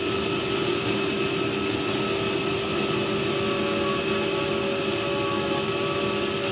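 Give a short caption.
Steady running noise of automated woodworking machinery.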